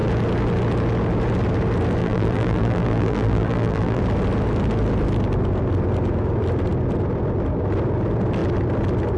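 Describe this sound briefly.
Motorcycle riding along, engine running steadily at cruising pace, with heavy wind noise on the microphone.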